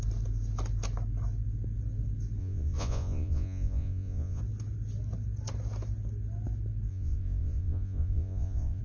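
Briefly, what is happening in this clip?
Store ambience: a steady low hum, with scattered light clicks and knocks of merchandise being handled on a shelf.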